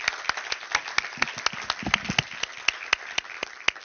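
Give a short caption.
Audience applause, with sharp hand claps from one person close by standing out over the crowd's clapping.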